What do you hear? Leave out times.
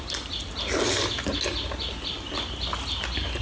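Close-up eating sounds: a hand mixing and squishing rice and chicken gravy on a steel plate.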